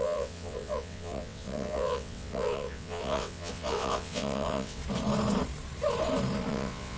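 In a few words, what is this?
cat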